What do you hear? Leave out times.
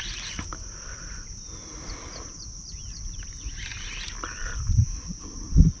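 Steady high-pitched insect drone.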